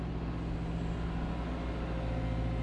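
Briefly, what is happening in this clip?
The diesel engine of a CAT M314F wheeled excavator running steadily under load as its hydraulic boom works over a tipping trailer.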